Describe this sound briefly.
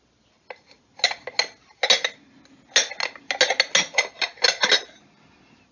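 Glazed ceramic teapot and cup clinking and knocking against each other as the stacked set is handled and taken apart.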